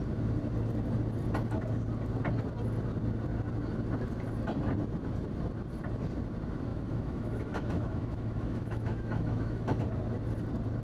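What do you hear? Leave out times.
Diesel railcar heard from the driver's cab while under way: a steady low engine drone.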